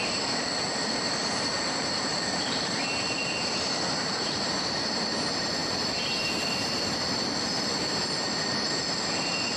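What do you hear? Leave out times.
Rainforest ambience: a steady, high-pitched insect chorus.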